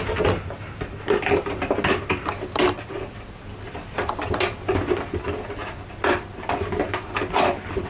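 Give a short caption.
Cardboard doll box being handled and slid out of its paper sleeve: card scraping and rustling, with many sharp taps and clicks.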